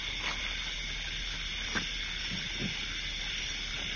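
Steady high-pitched chirring of night insects, with a few faint brief low sounds over it.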